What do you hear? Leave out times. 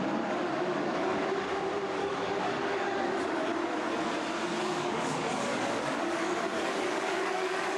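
Several racing sidecar outfits' engines running hard around a dirt oval, their pitch repeatedly rising and falling as they accelerate out of the turns and back off into them, with several engines overlapping throughout.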